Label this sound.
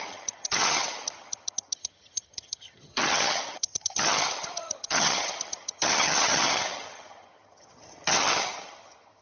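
gunshot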